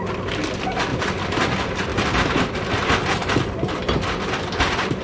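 Plastic bag of frozen corn crinkling and rustling as the corn is shaken out into a stock pot of boil water, a dense run of small crackles throughout.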